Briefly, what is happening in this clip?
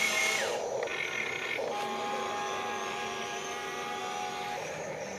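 Small electric motors of an RC excavator whining in repeated short runs as it works its arm and bucket; each run rises in pitch as it starts and falls away as it stops.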